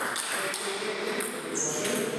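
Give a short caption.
Celluloid-type table tennis balls clicking in quick succession off bats and table tops in rallies. Under the clicks is a steady murmur of indistinct voices in a large hall.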